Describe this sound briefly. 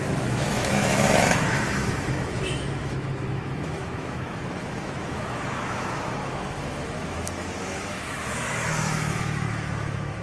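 Road traffic: motor vehicles running by, several swelling and fading as they pass, over a steady low engine hum.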